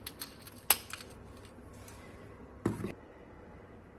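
Hand spice grinder being twisted to season food: a faint run of quick dry clicks through the first second or so, then a single dull knock about three seconds in.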